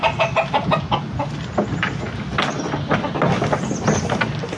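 Chickens clucking: a quick run of short clucks in the first second, then scattered single clucks.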